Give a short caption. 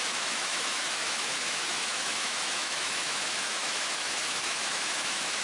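Small waterfall cascading over rocks.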